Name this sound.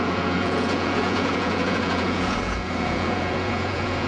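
snow groomer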